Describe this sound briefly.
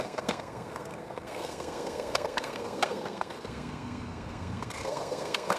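Skateboard wheels rolling on concrete pavement, with the board grinding along a concrete ledge and a series of sharp clacks as the board is popped and lands.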